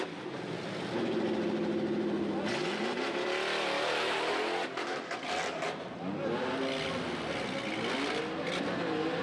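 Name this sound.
car engine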